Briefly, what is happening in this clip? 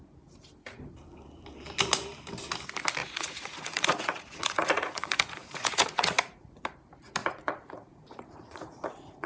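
Plastic snack bag crinkling and rustling in several bursts as biscuits are shaken out and handled, with quieter handling noise between the bursts.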